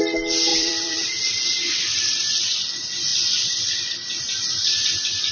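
Dosa batter sizzling on a hot tawa with a steady hiss as a ladle spreads it in circles. A clink with a short ringing tone comes at the very start.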